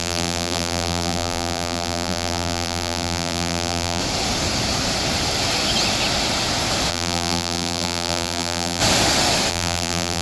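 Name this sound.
ocean waves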